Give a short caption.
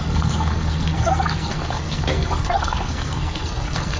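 Wild turkeys pecking and scratching at scattered seed and feeders: faint, irregular ticks and clicks, with a few soft short calls.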